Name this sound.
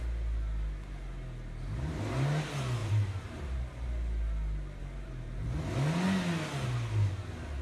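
car engine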